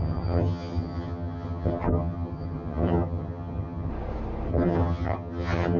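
A mattress being pushed and shifted into a coach's sleeping compartment: about five dull thumps and knocks, some with a short rustle, spread across a few seconds.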